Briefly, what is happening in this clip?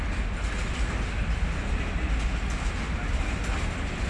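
Container flat wagons of a freight train rolling past: a steady rumble of steel wheels on the rails, with an occasional click.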